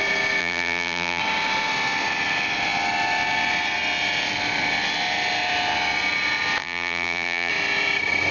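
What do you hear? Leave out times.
Motor of a hand-guided glass edge-polishing machine running steadily with a high whine as its water-fed wheel works the edge of a glass panel.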